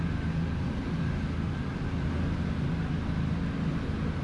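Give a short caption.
A metal scoop clinking and scraping against a large steel cooking pot of Bukhari rice as it is mixed.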